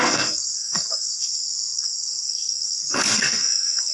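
Steady high-pitched drone of insects in an oil palm plantation. Over it come a short crash just after the start, a faint knock about a second in, and a louder crash about three seconds in, from the work of harvesting oil palm fruit with a long pole.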